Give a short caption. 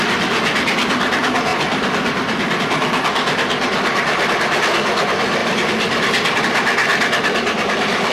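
Two New Zealand Railways steam locomotives, Ka class 942 and Ja class 1271, double-heading a train and working at full power on the climb of the Raurimu Spiral. Their exhaust beats run together in a loud, steady, continuous stream.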